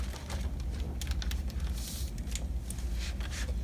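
Pages of a hardcover picture book being turned and handled: light paper rustles and small clicks over a low steady room hum.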